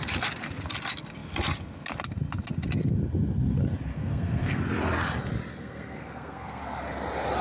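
A run of sharp clicks and knocks, with some scraping, as items are handled in a motorcycle's plastic under-seat storage tray. A steady low rumble runs underneath.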